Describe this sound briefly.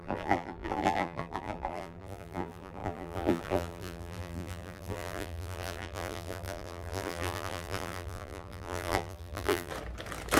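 Plastic packaging and bubble wrap crinkling and rustling as a parcel is handled and unwrapped.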